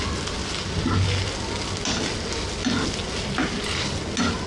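Wooden spatula stirring and scraping a soft mashed-potato and fish filling in a hot nonstick frying pan, over a low sizzle of frying. There are a few sharp clacks of the spatula against the pan in the second half.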